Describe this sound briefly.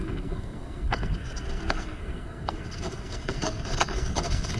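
Wind noise buffeting the microphone as a mountain bike runs down a rough dirt-and-grass trail, with frequent clicks and knocks from the bike rattling over the bumps.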